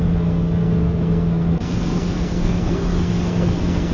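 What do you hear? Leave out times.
Small motorboat's engine running at a steady pitch while under way, with wind and rushing water behind it.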